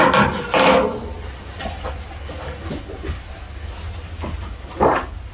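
Handling sounds of a red plastic funnel and a rubber balloon being worked together by hand: two short knocks and rubs in the first second, faint ticks, and another short one about five seconds in.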